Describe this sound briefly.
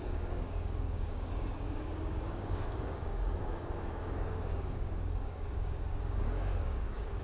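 BMW F800 GS Adventure motorcycle's parallel-twin engine running in traffic, its revs rising and falling as it pulls away and slows.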